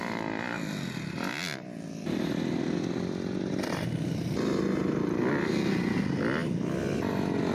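Dirt bike engines revving hard, the pitch climbing and falling as the throttle is worked on a steep hill climb. The engine sound dips briefly about one and a half seconds in, then runs louder and higher.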